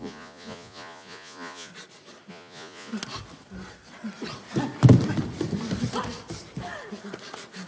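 Dancers' heavy breathing and scuffing footsteps on a bare stage floor, with a loud thud about four and a half seconds in.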